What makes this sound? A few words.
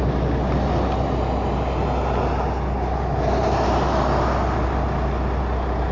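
highway traffic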